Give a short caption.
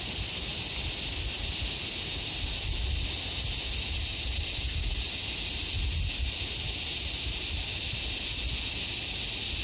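Chorus of insects: a steady high buzzing.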